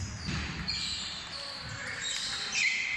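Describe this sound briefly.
Table tennis ball clicking against bats and table during a rally in a large, echoing sports hall, with voices from other players around.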